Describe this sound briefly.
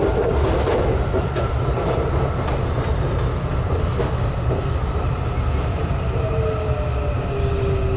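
Electric commuter train of São Paulo's CPTM Line 8 running, heard from inside the car: a steady low rumble of wheels on the rails with a few faint clicks.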